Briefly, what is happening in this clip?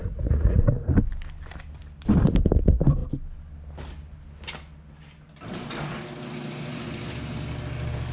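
Thumps and scrapes of equipment being handled.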